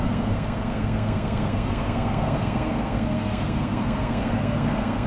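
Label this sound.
offroad buggy engine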